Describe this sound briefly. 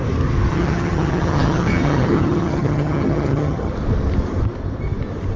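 Low, fluctuating rumble of city street noise, with faint steady tones coming and going underneath.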